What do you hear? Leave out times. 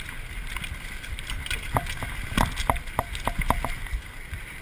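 Mountain bike riding down a dirt singletrack.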